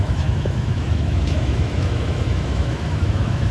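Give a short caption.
Many motor scooters running slowly in dense traffic, a steady low engine rumble.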